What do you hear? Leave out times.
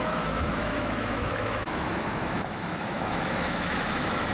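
Road traffic on a city street: a steady rush of passing cars, engines and tyre noise.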